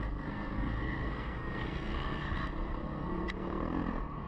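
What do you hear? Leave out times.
Motocross dirt bike engine revving up and easing off again and again, its pitch rising and falling as the bike accelerates and brakes round the track, heard through a helmet-mounted camera.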